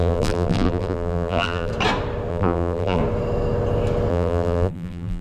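Sharp metallic clanks and knocks as a truck's skid plate is pulled free and handled, several in the first three seconds or so. A steady machine hum underneath stops suddenly about five seconds in.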